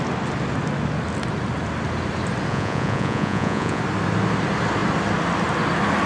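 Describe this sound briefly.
Road traffic: vehicles going by.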